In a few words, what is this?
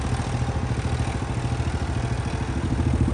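tractor engine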